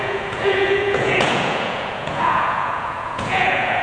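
Punches striking handheld focus mitts: a few sudden thuds in the ring, with pitched voice sounds between them.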